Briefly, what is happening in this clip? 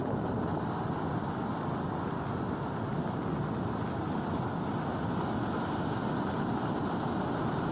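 Wind buffeting the microphone over steady surf from a rough, typhoon-driven sea breaking on a sand beach.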